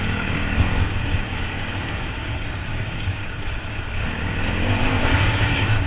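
Off-road motorcycle engine running steadily, with a slight rise in pitch about four and a half seconds in.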